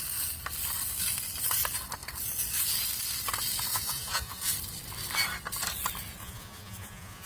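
Sausages frying in a small camp pan on a pocket stove: a steady sizzle with frequent small crackles and pops of spitting fat.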